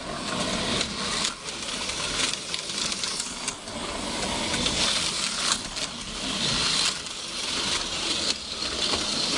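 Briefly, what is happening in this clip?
HO-scale slot cars running on a plastic track: the small electric motors buzz and whir, and the cars rattle over the track.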